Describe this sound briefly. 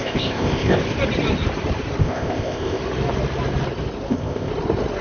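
Engine and road rumble of a vehicle moving through a busy street, with a steady hum throughout and indistinct voices in the background.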